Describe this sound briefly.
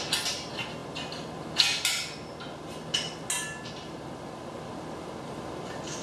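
Steel parts of a hitch-mounted cargo carrier rack knocking and clinking together as they are handled and fitted.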